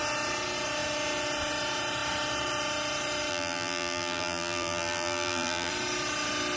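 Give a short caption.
Hydraulic power unit of a vertical clothes baler running with a steady hum.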